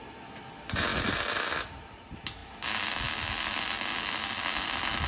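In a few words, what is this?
welder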